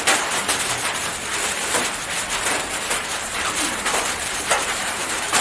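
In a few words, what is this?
chicken pecking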